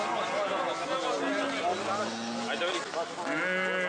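Crowd of men talking at a livestock market, with a farm animal's long, pitched call starting near the end.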